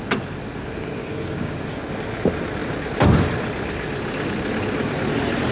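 A few light clicks from a car's door and handle, then a car door shutting with a solid thump about three seconds in, heard from inside the car.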